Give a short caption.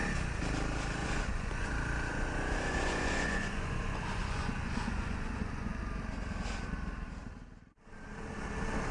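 Honda CRF300 Rally's single-cylinder engine running under way, with the pitch rising and falling as it pulls.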